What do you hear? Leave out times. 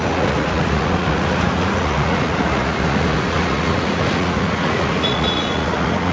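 Surf and wind noise.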